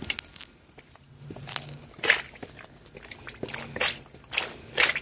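Boots stepping on wet concrete paving slabs, a handful of uneven scuffing steps, with the sharpest ones about halfway through and near the end.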